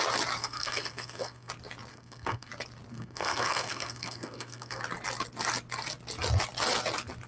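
Clear plastic bag crinkling and rustling as it is handled, in irregular bursts, with a sharper rustle about three and a half seconds in.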